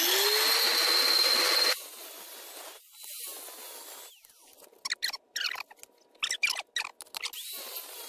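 Electric angle grinder spinning up and cutting into an earthenware jar lid. The loud, gritty cut lasts about two seconds, with a steady high whine over it. It then drops to a quieter scraping, broken by short, sharp bursts of cutting in the second half.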